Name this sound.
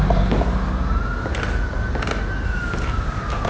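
siren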